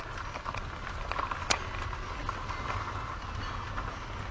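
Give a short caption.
Car driving on an unpaved gravel road, heard inside the cabin: a steady low rumble of tyres and running gear, with scattered sharp clicks and rattles.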